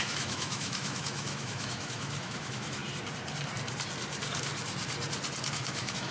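Dry beef bouillon granules being shaken from a seasoning container onto a raw brisket: a rapid, rhythmic scratchy shaking at several strokes a second, kept up steadily.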